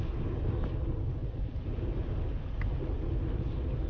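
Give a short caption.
Wind buffeting the microphone of a GoPro action camera during a bicycle ride, a loud steady low rumble. A few sharp clicks cut through it.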